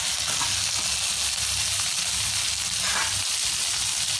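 Freshly added chopped onion and chilli frying in hot oil and butter in a kadhai: a steady sizzle with a few faint clicks.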